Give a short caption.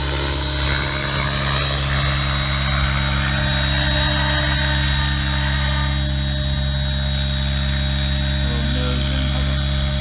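Align T-Rex 700E electric RC helicopter in flight: a steady high electric-motor whine over the low hum of its spinning rotors, slowly growing louder.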